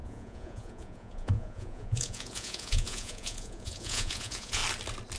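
Foil wrapper of a 2015 Bowman Draft card pack being torn open and crinkled in the hands. The crackle starts about one and a half seconds in and grows louder toward the end, after a couple of soft knocks.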